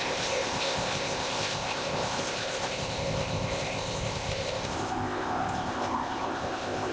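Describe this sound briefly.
A steady mechanical hum runs throughout.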